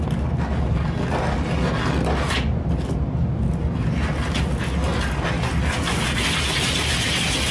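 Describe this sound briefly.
A cut-off ring of 1-inch PVC coupler rubbed round and round on a sheet of sandpaper, a steady gritty scraping as its cut edges are smoothed.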